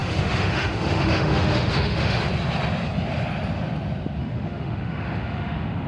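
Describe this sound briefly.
Jet engines of a Southwest Boeing 737 airliner as it touches down and rolls out on the runway.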